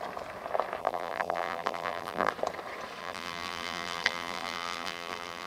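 Large all-terrain tyres of an electric Mercedes-Benz EQC 4x4² rolling over grit and small stones on paving, a steady crackle with scattered small clicks and one sharper tick about three and a half seconds in.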